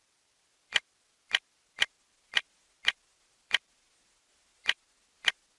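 Media player menu navigation clicks: eight short, sharp clicks, one for each step down the folder list. They come about half a second apart, with a pause of about a second after the sixth.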